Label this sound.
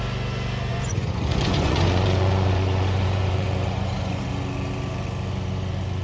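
lawn mower engine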